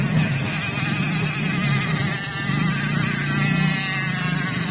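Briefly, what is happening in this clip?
A small high-speed electric motor running steadily with a constant hiss, its whine wavering up and down in pitch as if under changing load.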